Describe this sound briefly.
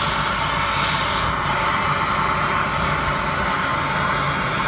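BernzOmatic MAP-gas hand torch flame hissing steadily while it heats a cast aluminium engine case for brazing.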